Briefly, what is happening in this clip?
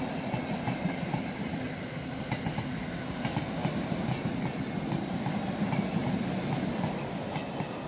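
Long freight train of car-carrier and flat wagons running through at speed, a continuous rumble with rapid wheel clicks over the rail joints and a faint high ringing from the wheels.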